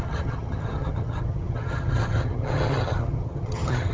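Motorcycle engine running at low speed as the bike rolls slowly, a steady low hum that swells a little in the middle.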